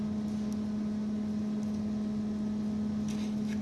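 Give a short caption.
Small metal parts clinking and rattling as a fuel pump hanger and its wiring are handled.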